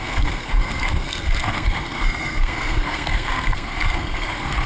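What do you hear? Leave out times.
Low rumbling wind and handling noise on a moving camera's microphone, jolted by uneven thumps from strides on a dry dirt trail.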